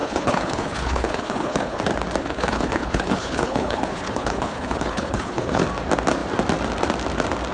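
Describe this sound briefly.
Aerial fireworks bursting overhead in a continuous barrage.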